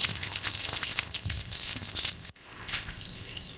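Water spattering and dripping, with crackly crinkling handling noise. The sound cuts out for an instant just past halfway, then goes on as a quieter, steadier hiss with a faint low hum.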